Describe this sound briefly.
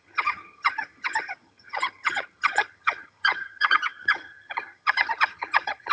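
African wild dogs twittering.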